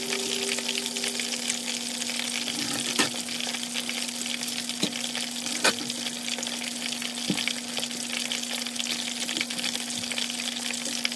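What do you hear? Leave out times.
Dumplings shallow-frying in hot oil in a pan.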